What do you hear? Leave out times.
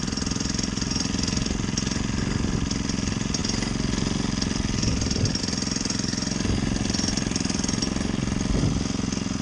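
Small four-stroke Honda GX35 outboard motor on a kayak running steadily under way.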